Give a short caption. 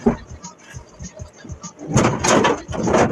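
Steel truck hood being lowered on its hinges and worked into place.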